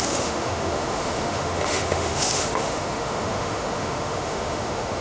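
A few light clicks and brief rustles of feet shifting on grass strewn with dry leaves, over a steady outdoor hiss.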